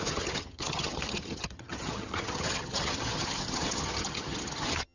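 Clear plastic poly bag crinkling and crackling as hands handle the packaged jacket, with scattered sharp crackles; it cuts off abruptly near the end.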